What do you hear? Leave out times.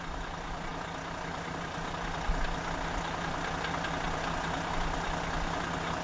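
A steady low engine hum with a held low tone and a few soft knocks.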